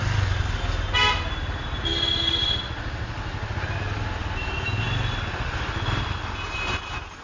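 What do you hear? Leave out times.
Street traffic in a crowded market lane: vehicle engines running, with several short horn honks.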